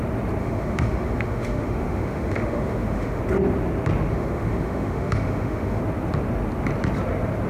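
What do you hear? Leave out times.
Basketball bouncing on an outdoor hard court.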